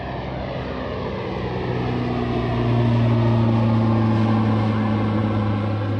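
Pilatus PC-12/47's single Pratt & Whitney PT6A turboprop and propeller climbing out at takeoff power: a steady low propeller drone with a whine above it. It grows louder to a peak about halfway through as the plane passes over, then eases, the whine sliding down in pitch as it moves away.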